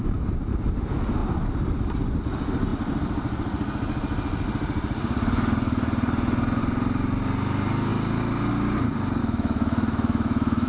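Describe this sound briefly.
2022 Kawasaki KLR 650's single-cylinder engine running steadily while the bike is ridden.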